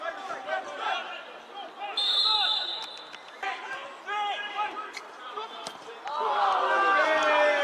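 Players and spectators shouting across a football pitch. A sharp, steady referee's whistle blast of about half a second comes near the middle, with a few thuds of the ball being kicked. Loud, overlapping shouting swells near the end and cuts off abruptly.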